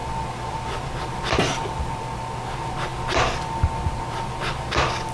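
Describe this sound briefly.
Kitchen knife slicing straight down through pre-cooked butternut squash, each stroke ending in a sharp click as the blade meets the wooden spoon handles set alongside as guards.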